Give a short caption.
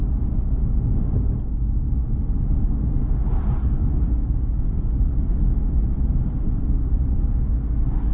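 Car cruising at highway speed: a steady low rumble of tyres on the road and engine drone, with three brief swells of hiss over it.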